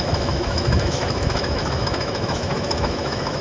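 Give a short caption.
English Electric Class 20 diesel locomotive, its eight-cylinder 8SVT engine working under power, with a high steady whistle that slowly sinks in pitch and wheels clicking over rail joints.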